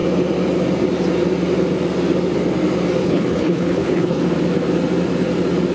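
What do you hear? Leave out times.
Single-engine light aircraft's piston engine and propeller running at a steady cruise setting, heard inside the cockpit as an even, unchanging hum.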